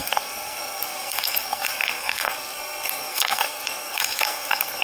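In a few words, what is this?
pry tool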